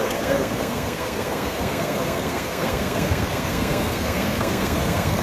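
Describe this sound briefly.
Ocean surf washing and foaming in the shallows, a steady rush of water.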